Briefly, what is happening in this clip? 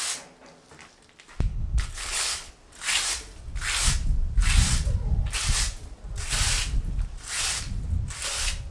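Straw broom sweeping a concrete floor.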